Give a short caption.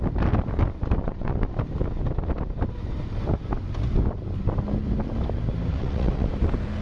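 Wind rushing and buffeting over the microphone of a riding motorcycle, with the BMW K1200R Sport's inline-four engine running underneath at a steady cruise.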